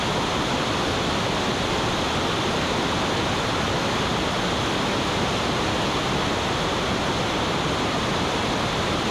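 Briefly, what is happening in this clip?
Steady, loud rush of airflow over a camera mounted on an aircraft's wing in flight, an even hiss-like roar with no changes.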